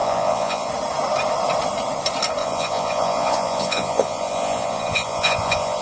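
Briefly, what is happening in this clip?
Steady roar of a gas-fired mini forge's burner, running continuously while steel is heated for bending.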